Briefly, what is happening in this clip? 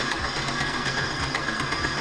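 KitchenAid 6-quart stand mixer's motor running at a steady pitch with frequent clicks.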